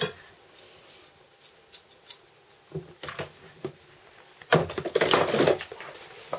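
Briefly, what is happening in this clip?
Metal kitchen tongs and a blunt knife clattering and scraping against a roast and a plastic cutting board as the strings are cut.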